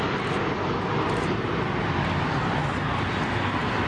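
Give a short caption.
Avro Vulcan's four Rolls-Royce Olympus turbojets during a display pass: a loud, steady jet rush.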